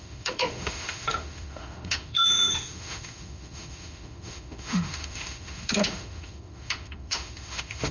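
Irregular metallic clicks and clinks of a ratchet wrench and deep socket being handled on a loosened engine belt tensioner bolt, with one ringing metal clink about two and a half seconds in.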